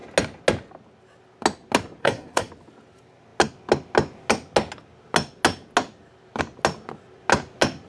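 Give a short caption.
Rubber mallet tapping the cylinder of a Honda ATC250R two-stroke engine down over the piston onto its base gasket, a tight fit being seated.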